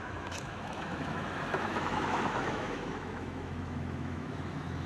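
A motor vehicle's engine running with road noise, heard while riding along a road: a steady low hum under a rushing noise that swells about one and a half to two and a half seconds in.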